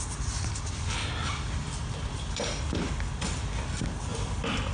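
A few light, irregular knocks and clicks in the second half, over a faint low steady hum.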